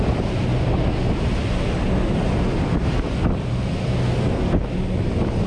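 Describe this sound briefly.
Twin MAN V8 1200 hp diesel engines running steadily at speed, driving Marine Jet Power 350X waterjets. A steady low engine drone sits under the rush of the jet wash and wake, with wind buffeting the microphone.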